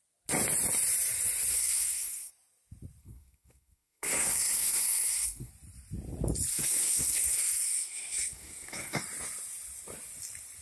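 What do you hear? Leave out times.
Water poured onto the hot ash and embers of a wood fire, hissing and sizzling as it flashes to steam, with splashing.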